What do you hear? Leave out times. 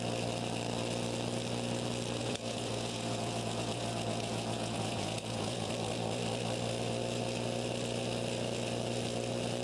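Craftsman snowblower's engine running steadily under load while it clears snow and throws it out of the chute, with a strong hiss over the engine note, heard through a handlebar-mounted camera's mic.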